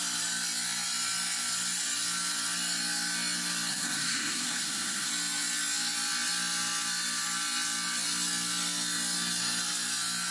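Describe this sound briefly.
Wet tile saw running steadily, its diamond blade grinding a stone held against it: a constant motor hum under a high grinding hiss.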